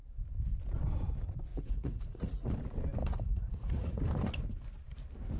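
A large cardboard box being handled and tipped over to free a lawnmower inside: cardboard scraping and rustling with several dull thumps.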